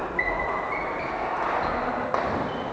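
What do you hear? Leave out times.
Badminton rackets striking the shuttlecock.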